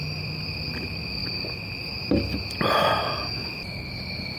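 Crickets trilling steadily at one high pitch. A single sharp knock comes a little over two seconds in, followed by a short rustle.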